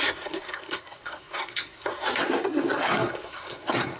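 A large clear plastic packaging tray scraping and crinkling against cardboard as it is slid out of its box, in several uneven strokes with a sharp click about a second in and louder scrapes near the end.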